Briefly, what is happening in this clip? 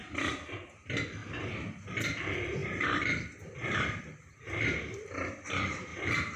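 A sow and her piglets calling in a pen, with many short grunts and squeals packed close together.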